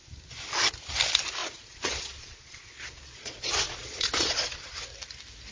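Footsteps crunching on dry grass and leaves, a handful of irregular steps that fade in the last couple of seconds.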